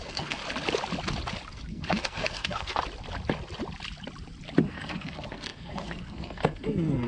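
Hooked speckled trout splashing and thrashing at the water's surface during the fight, in irregular bursts.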